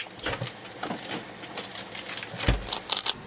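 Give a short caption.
MSG granules shaken from a plastic bottle rattle into a plastic tub as a rapid run of fine ticks. After a short lull, a seasoning bag crinkles as red powder is tipped in, with two soft low thumps.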